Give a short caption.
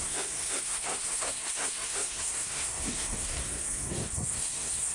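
High-pressure washer jet spraying water onto a truck's cab panels and wheel: a steady, loud hiss.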